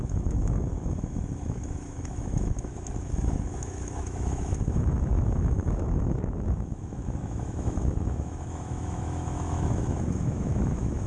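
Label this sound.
motorcycle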